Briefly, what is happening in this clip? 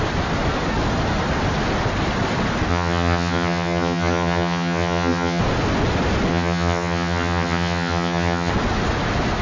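Heavy hailstorm: a dense clatter of countless hailstones pelting down.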